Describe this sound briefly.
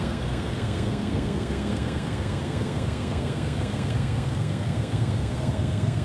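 Heavy rain pouring down steadily, with car and motorcycle engines running in slow traffic.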